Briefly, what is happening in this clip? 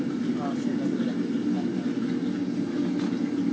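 Steady drone of commercial kitchen equipment.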